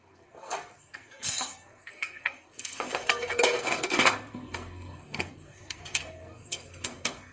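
Pressure cooker lid being put on and locked: metal clanks and clicks, one loud clank about a second in, a longer clatter around two and a half to three and a half seconds in, then a few lighter clicks.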